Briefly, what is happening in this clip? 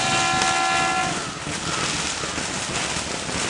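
WAP-7 electric locomotive sounding two long air-horn blasts.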